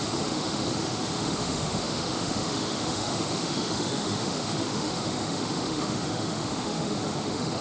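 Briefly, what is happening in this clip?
Wind blowing across the microphone.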